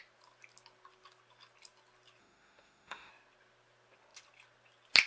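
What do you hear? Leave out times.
Gum chewing close to the microphone: irregular wet smacks and clicks.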